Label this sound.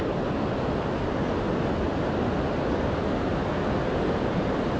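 creek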